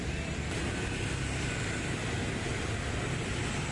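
Steady low rumble of street traffic noise, with no distinct events.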